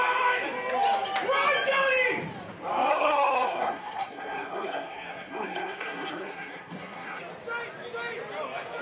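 Several voices shouting during open play in a rugby sevens match. There are loud calls in the first half, one of them about three seconds in, then quieter scattered shouts and chatter.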